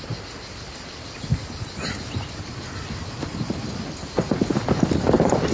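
Horses' hooves clip-clopping on hard ground, starting about four seconds in after a quiet stretch, with a horse whinnying near the end.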